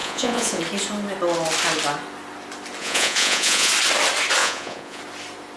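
Clear plastic zip bag crinkling and rustling as it is handled and sealed around a ball of dough, loudest about two and a half to four seconds in.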